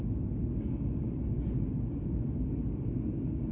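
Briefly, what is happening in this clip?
Steady cabin noise of an airliner descending on approach: engine and rushing-air noise heard inside the cabin, deep and even throughout, with a few faint clicks.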